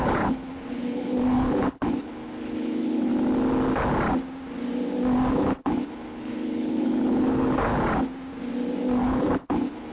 Soundscapes > Other
Tense anxious loop.
anxious, background-sound